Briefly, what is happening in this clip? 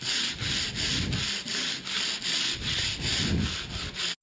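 Hand sanding a hardwood floor edge with 80-grit sandpaper.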